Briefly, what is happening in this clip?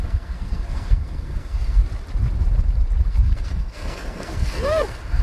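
Wind buffeting the microphone in a steady, gusting rumble, over sea waves washing against the rocks below.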